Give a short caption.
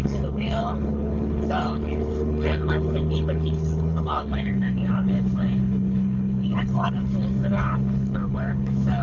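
Volkswagen GTI's big-turbo four-cylinder engine heard from inside the cabin, pulling up through the gears.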